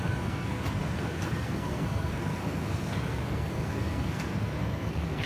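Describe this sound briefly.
Glass loading machine and surrounding workshop machinery running: a steady low rumble and hum with a faint thin whine and a few faint clicks.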